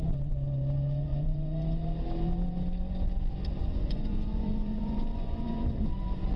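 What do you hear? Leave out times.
Peugeot 306 Rallye's two-litre four-cylinder engine heard from inside the cabin, pulling hard at racing revs.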